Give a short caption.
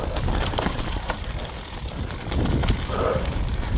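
Downhill mountain bike descending a dirt forest track at speed: wind rushing on the microphone, tyres on loose dirt, and the chain and frame rattling and clattering over roots and bumps.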